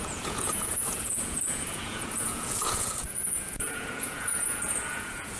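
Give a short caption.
Forest sound from the nest camera, speeded up with the time-lapse: a dense, very high-pitched squeaky chatter of small birds calling around the black stork's nest.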